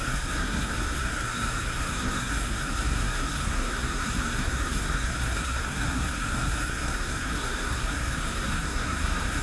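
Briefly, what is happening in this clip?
Steady fizzing hiss of an aluminium can reacting with hot sodium hydroxide solution in a glass bowl, hydrogen bubbling up through the liquid without pause, with a faint steady hum underneath.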